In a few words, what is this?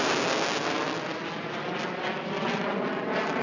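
jet engine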